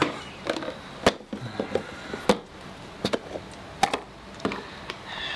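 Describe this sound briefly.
Clicks, knocks and taps of a green plastic food container being handled on a table and its snap lid pried open.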